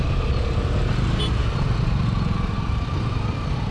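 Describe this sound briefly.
Motorcycle riding through city streets.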